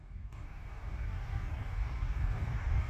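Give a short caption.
Running noise inside a passenger train coach moving along the line.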